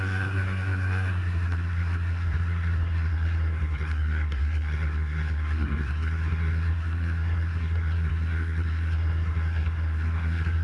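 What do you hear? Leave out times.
Arctic Cat snowmobile engine running at a steady cruising speed, a constant low drone that holds even throughout.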